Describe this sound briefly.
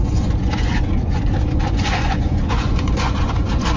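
Paper food wrapper crinkling and rustling in the hands, in short scattered bursts, over the steady low hum of a car idling.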